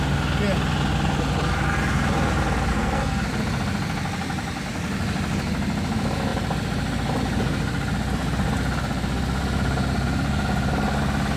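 Engine running steadily, a low even drone heard from inside a vehicle cabin as it moves through the smoke of a mosquito-fogging run.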